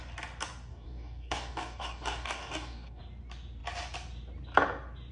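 Irregular clicks and light knocks of plastic and metal parts being handled as a quadcopter is fitted onto a 3D-printed test jig, with a quick run of clicks near the middle and one sharper knock near the end, over a low steady hum.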